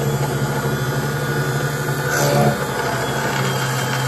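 Small benchtop drill press motor running steadily while its 2 mm bit is fed down to drill a hole through an aluminium truck chassis rail; it gets briefly louder about two and a half seconds in.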